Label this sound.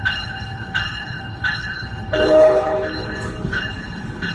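train horn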